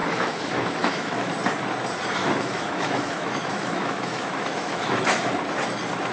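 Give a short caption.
Galaxo PRO780LB folder-gluer running crash-lock carton blanks through its belts.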